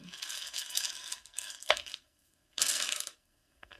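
Wooden letter tiles clattering as they are mixed by hand, with one sharp click about two seconds in and a second short burst of rattling about a second later.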